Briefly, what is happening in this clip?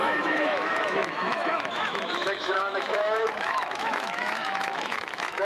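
Football spectators shouting and cheering, many voices at once.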